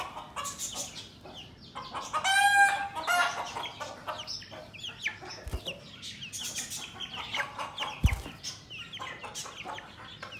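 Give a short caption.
A flock of two-week-old broiler chicks peeping and cheeping.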